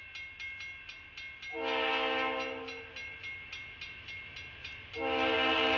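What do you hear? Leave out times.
Diesel freight locomotive sounding its multi-note air horn for a level crossing in a series of blasts.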